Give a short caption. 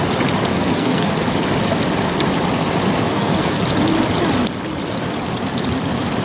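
Water gushing from a pipe outlet into a shallow ditch, a steady splashing rush of water.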